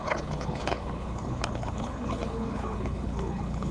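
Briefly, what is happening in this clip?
Bicycle rolling over a cobblestone street: a steady low rumble with irregular rattling clicks as the wheels cross the stones.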